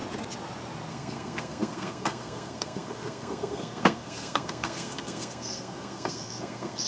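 Hands handling a Nissan Skyline R33 GT-R plastic dashboard and its airbag lid: scattered light knocks and rubbing, with a sharper knock about four seconds in and a few short high squeaks near the end.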